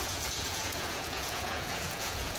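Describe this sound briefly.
Hailstorm with rain: a steady hiss of falling rain, with hailstones striking as scattered sharp clicks and knocks.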